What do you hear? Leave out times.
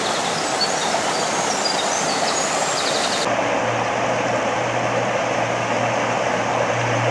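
Stream water rushing over rocks in a steady flow, its tone changing abruptly a few times.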